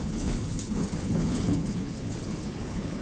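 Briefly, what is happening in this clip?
Subway train running on its rails: a loud, steady rumble and rattle of wheels on track.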